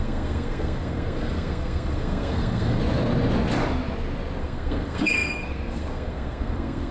Interconti, Neos Kosmos, Athens - hotel ambience, walking
short walk in the Intercontinetal Hotel lobby
(Sony PCM D50, OKM2)
6 April 2016, 20:25